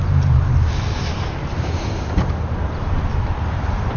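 Rear liftgate latch of a Jeep Compass releasing with a single click about two and a half seconds in, as the hatch is opened, over a low steady background rumble.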